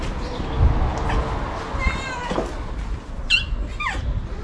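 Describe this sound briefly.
Cats meowing: about four separate meows, one of them falling in pitch.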